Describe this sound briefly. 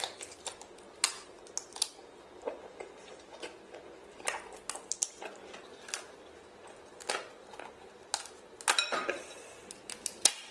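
Eating sounds of seafood: chewing and biting shrimp and pulling apart shellfish in a wet sauce, with many sharp, wet clicks and crunches.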